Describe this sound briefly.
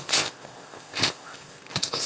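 Small hard objects being rummaged through and handled: irregular clusters of clicks and clatter, some coming in quick runs like typing, with short pauses between them.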